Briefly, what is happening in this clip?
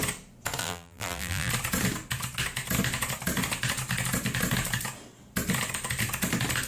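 Fast, continuous typing on a Mech Haus KL mechanical keyboard with Gateron Blue clicky switches: a dense stream of sharp key clicks, broken by a few brief pauses.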